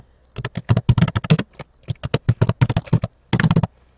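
Typing on a computer keyboard: a quick run of keystroke clicks in short bursts with brief pauses between them.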